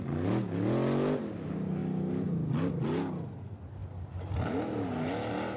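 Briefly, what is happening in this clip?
Rock bouncer's engine revving hard, its pitch rising and falling with rapid throttle blips.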